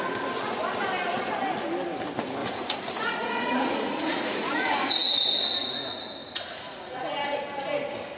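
Roller hockey referee's whistle: one long, steady, high blast about five seconds in, stopping sharply after about a second and a half. Voices call out before and after it.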